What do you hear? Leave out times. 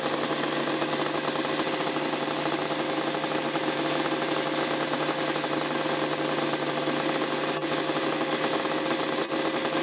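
Kawasaki KR500 square-four two-stroke racing engine running steadily on its stand with an even note and no revving.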